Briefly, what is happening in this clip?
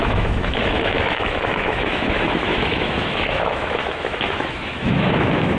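Flames burning around a car tyre: a rushing roar full of crackles and pops.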